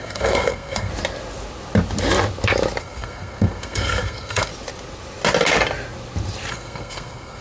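Cardstock and paper being handled and placed on a desk: scattered light taps and clicks with short rustling slides of card, the loudest cluster about five and a half seconds in.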